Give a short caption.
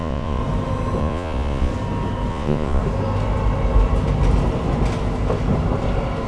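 Stockholm metro (tunnelbana) train running at speed, heard from inside the carriage.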